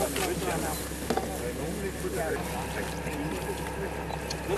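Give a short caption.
Several people talking indistinctly in the background while they work.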